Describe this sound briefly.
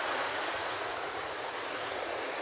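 de Havilland Canada DHC-3 Otter floatplane's turboprop engine running after start-up, propeller turning.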